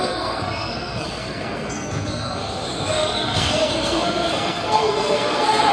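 A basketball bouncing on a hardwood gym floor, with players' and spectators' voices echoing in the large hall.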